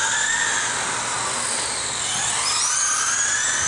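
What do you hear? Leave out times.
Several radio-controlled cars racing, their electric motors whining in overlapping pitch sweeps that rise and fall again and again as the cars speed up and slow down.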